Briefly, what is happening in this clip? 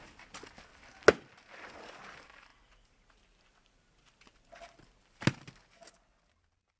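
Three separate sharp knocks against quiet room sound, with faint low voices in between.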